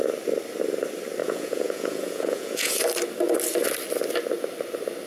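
Thin plastic zip-lock seed bag crinkling in two short bursts a little past halfway as it is picked up and handled. Under it, a cat purrs steadily in soft, even pulses.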